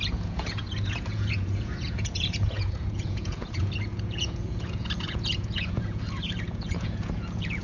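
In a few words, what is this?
budgerigar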